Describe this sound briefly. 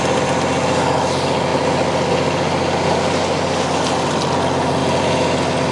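Steady droning hum of the fishing boat's motor running.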